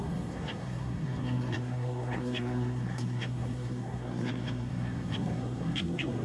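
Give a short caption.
Ducks quacking softly and pecking as they feed from a hand.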